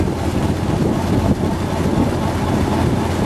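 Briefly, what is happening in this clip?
Perkins 5.8-litre six-cylinder diesel engine running steadily under load, with the rotary ditcher head churning and throwing wet peat as it cuts a drain.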